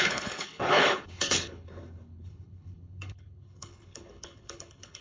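Steel railroad spike pieces scraping across a steel table top in three rough strokes over the first couple of seconds, then light metallic clicks and taps as the pieces are handled and set in place.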